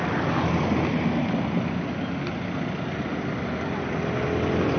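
Steady road-traffic noise on a bridge. Over the last second or two, a bus engine grows steadily louder as the bus comes up close alongside.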